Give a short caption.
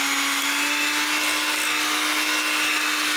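Electric hand mixer running steadily as its beaters whip egg whites into stiff snow.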